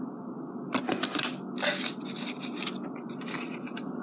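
Football trading cards being handled in a stack: a few short papery slides and flicks about a second in and again near two seconds, then faint scattered ticks.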